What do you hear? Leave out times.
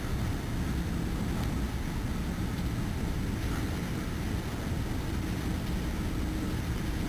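Steady low rumble of an NJ Transit Multilevel passenger car running at speed, heard from inside the car: wheels rolling on the rails and wind along the body.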